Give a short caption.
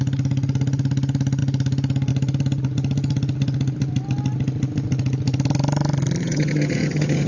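Small motorcycle engines revving and labouring as the bikes, loaded with sacks of unhulled rice, are worked through deep mud, over a steady engine drone.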